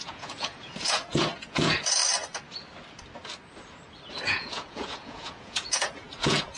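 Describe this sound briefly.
Vintage Husqvarna chainsaw being pull-started: the recoil starter rasps through repeated short pulls in several bouts, and the engine does not catch. The owner traces the failure to start to a broken flywheel keyway.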